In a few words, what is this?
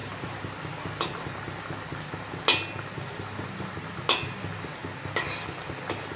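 spatula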